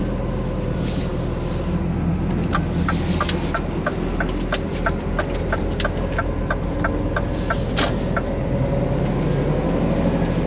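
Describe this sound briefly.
Scania truck's diesel engine heard from inside the cab, running steadily as the loaded truck moves off.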